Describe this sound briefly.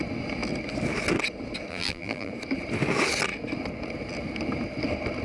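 Dog sled moving through deep snow: a steady scraping hiss from the runners, broken by frequent sharp clicks and knocks at uneven times.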